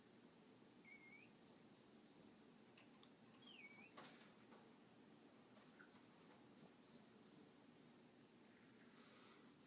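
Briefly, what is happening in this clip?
Small bird chirping: short, very high chirps that sweep upward, some single and some in quick runs of three or four.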